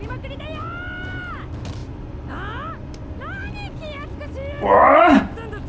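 Anime dialogue: a character's voice speaking, then a loud shouted line about four and a half seconds in.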